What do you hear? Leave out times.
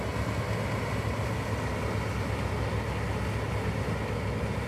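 NS29 mini combine harvester running steadily as it cuts wheat, making a constant machine drone.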